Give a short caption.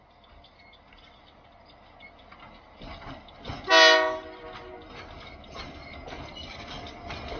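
Diesel locomotive horn blowing three chord blasts.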